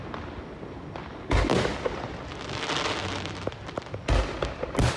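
Aerial fireworks bursting: four sharp bangs, two close together about one and a half seconds in and two more near the end, with a stretch of crackling in between.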